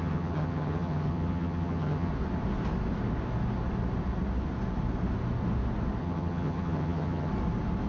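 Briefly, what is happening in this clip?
NS ICM (Koploper) electric multiple unit running at speed, heard from the driver's cab.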